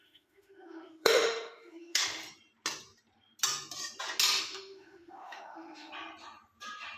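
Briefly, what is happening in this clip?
Metal ladle scraping and knocking against a metal kadhai while stirring frying besan masala.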